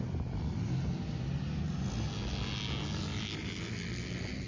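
ATV engines running in a loud, steady drone.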